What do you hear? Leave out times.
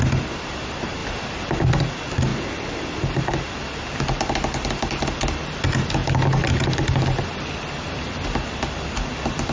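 Typing on a MacBook laptop keyboard: quick runs of key clicks in bursts, with short pauses between them.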